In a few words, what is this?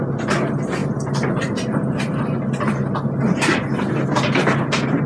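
handling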